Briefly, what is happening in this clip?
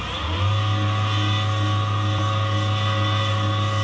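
Electric tilt-head stand mixer with a wire whisk running through cake batter, mixing in flour.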